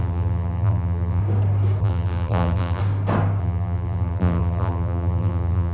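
Steady low hum of a machine running, with three sharp knocks like metal trays or parts striking, about three, three and three-quarter, and four and a half seconds in.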